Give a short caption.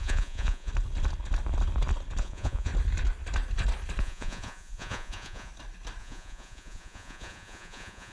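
Toboggan sled running down a stainless-steel trough, a continuous rumbling and hissing of the sled on the metal.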